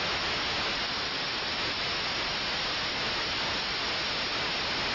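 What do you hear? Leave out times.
Loud, steady static hiss like white noise, drowning out everything else on the soundtrack.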